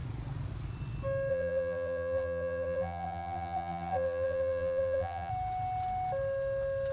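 Railway level-crossing warning alarm sounding a two-tone signal, alternating between a lower and a higher steady tone about once a second, starting about one and a half seconds in. It warns that the crossing is closing for an approaching train. The rumble of passing motorcycle engines runs underneath.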